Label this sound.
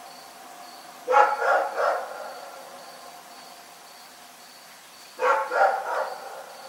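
dog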